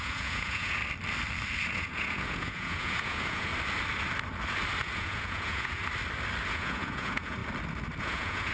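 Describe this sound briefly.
Loud, steady rush of freefall wind buffeting a helmet camera's microphone during a skydive.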